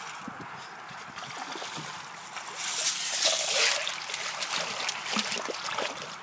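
Pond water splashing as a landing net holding a trout is dipped in and the fish is released, loudest for about a second midway through, with lighter sloshing and dripping around it.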